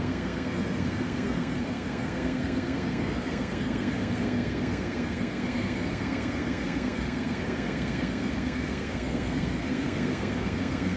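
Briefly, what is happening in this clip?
Freight train of flat wagons hauled by an E.652 electric locomotive rolling past.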